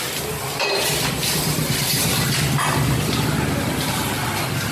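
Engine of a small borewell drilling rig running steadily, a low hum that grows louder about a second in, with sharp metallic knocks from the steel drill rods about a second in and again near three seconds.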